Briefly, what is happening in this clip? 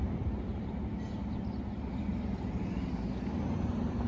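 FDNY fire engine pulling out: its diesel engine rumbling.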